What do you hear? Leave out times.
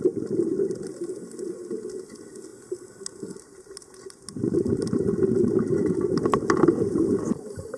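Scuba diver's exhaled breath bubbling out of the regulator, recorded underwater.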